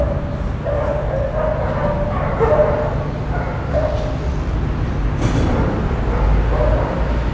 成蘆大橋, Luzhou Dist., New Taipei City - Under the bridge
New Taipei City, Taiwan